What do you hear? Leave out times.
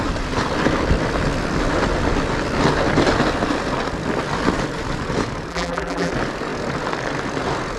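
Fat bike rolling along a snowy trail: steady tyre noise broken by irregular crunches and knocks.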